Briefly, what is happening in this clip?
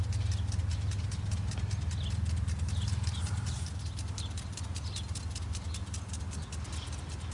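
Outdoor background: a steady low rumble with fast, faint ticking and a few short, high falling chirps.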